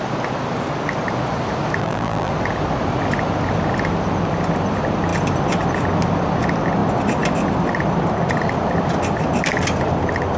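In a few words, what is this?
jangling keys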